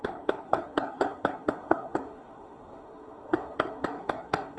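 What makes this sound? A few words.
mallet and chisel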